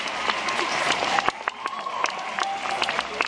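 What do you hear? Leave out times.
Audience applauding, with shouts rising above the clapping.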